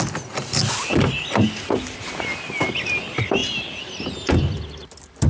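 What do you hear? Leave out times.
Birds chirping, with a string of sharp knocks and clicks from a car door being handled as someone gets into the car.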